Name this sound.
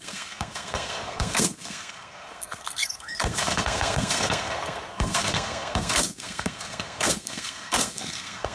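rifle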